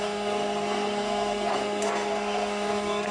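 Steady electrical hum from a running single-magnet Bedini-type pulse motor and its coils: one low, even tone with overtones.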